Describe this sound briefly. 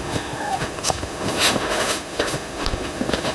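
Kittens inside a cardboard box faintly mewing.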